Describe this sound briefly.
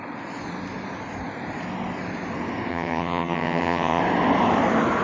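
A road vehicle approaching and passing.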